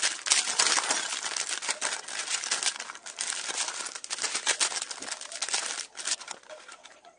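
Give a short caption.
Thin plastic bags crinkling and tearing open as model-kit runners are unpacked, with rustling of a paper instruction manual.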